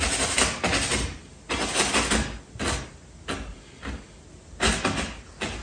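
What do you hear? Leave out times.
Bristle brush scrubbing stiff, unthinned oil paint onto a canvas in a series of short strokes, each a dry scratchy rasp.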